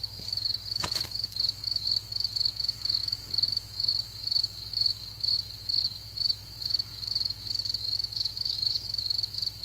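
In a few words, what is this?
cricket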